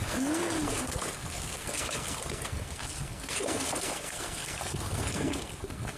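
Small sea waves lapping and splashing against shore rocks and the foot of a metal stairway, with wind on the microphone. A short voice-like call rises and falls about half a second in.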